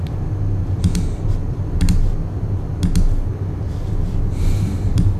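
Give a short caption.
Computer mouse clicking: a handful of sharp single clicks, several in quick pairs, over a low steady hum.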